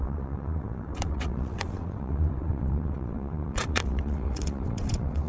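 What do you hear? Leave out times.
Canon EOS 60D DSLR being handled and operated: about a dozen sharp clicks from its shutter and controls, coming singly and in quick clusters, over a steady low rumble.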